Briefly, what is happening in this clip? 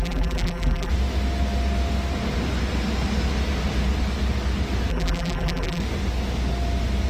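Steady low drone of a bus engine and road noise heard inside the driver's cab at highway speed, under an even hiss of heavy rain and spray on the windscreen.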